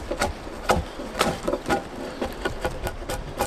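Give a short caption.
Drawknife shaving a wooden board: a fast, even run of rasping strokes as curls of wood peel off.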